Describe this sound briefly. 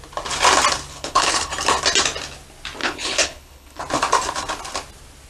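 Small metal fixing screws and securing tabs clinking and rattling in a plastic tub as they are rummaged through and picked out, in irregular clusters of clicks.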